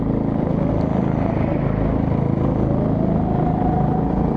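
RiMO rental go-kart's small engine running loud and close on board, its pitch climbing from about two and a half seconds in as the kart accelerates.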